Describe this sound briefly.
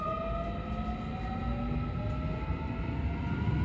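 Electric subway train pulling away and accelerating: the traction motors whine in several tones that glide steadily upward in pitch while the rumble grows louder.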